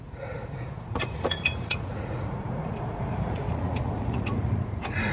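Steel press fixture cup being fitted by hand into a bottle-jack ball joint press frame: a scatter of light metallic clinks, the sharpest about two seconds in, over a low steady hum.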